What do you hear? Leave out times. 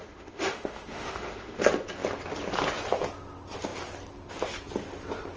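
Fabric backpack of Cordura nylon being handled and shifted: irregular rustling and scuffing of the fabric, with several short, sharper brushes or knocks.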